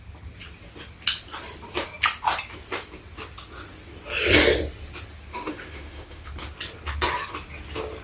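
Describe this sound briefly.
Two people eating soup: metal spoons and chopsticks clicking against bowls, with chewing and slurping.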